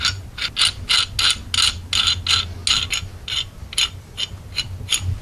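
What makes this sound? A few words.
adjustable wrench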